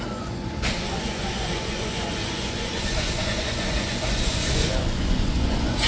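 Toyota Passo's engine being cranked at length by the starter before it catches, the long start because the fuel pump and fuel lines were left empty by the work. The whirring sets in about a second in and grows louder toward the end.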